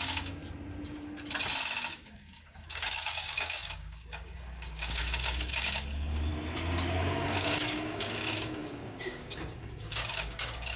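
Manual chain hoist lifting a truck engine: repeated bursts of chain rattling and ratchet clicking, each half a second to a second long, with gaps between the pulls, over a steady low hum.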